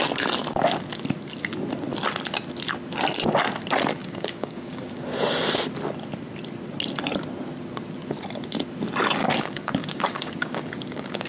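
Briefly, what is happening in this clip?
Close-miked eating of jajangmyeon: thick wheat noodles in black bean sauce sucked up through the lips and chewed, in irregular bursts with short pauses between mouthfuls.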